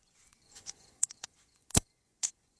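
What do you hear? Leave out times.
Dry leaf litter rustling in short bursts as a cat moves through it.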